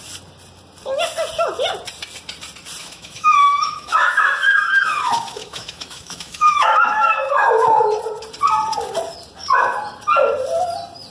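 Pit bull puppies barking and yelping in play as they go after a broom, in short bursts at first, then a longer run of yaps in the second half.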